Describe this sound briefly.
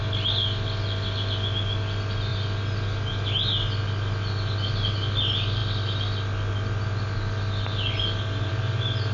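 Steady low hum of an aquarium air pump and filter running.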